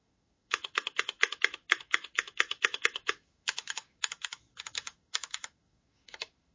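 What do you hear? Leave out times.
Typing on a Cherry MX Board 3.0S RGB mechanical keyboard with Cherry MX Red linear switches.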